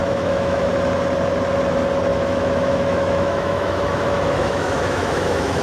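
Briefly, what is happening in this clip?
Bobcat 341G compact excavator's Kubota four-cylinder turbo diesel running steadily, with a constant high whine over the engine drone.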